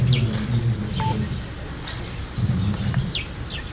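Small birds chirping, with short calls that fall in pitch, two close together near the end.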